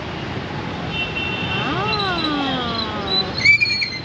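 Busy city street traffic with vehicle horns sounding over the engine noise, one short sharp horn toot coming near the end. A pitched sound rises and falls once around the middle.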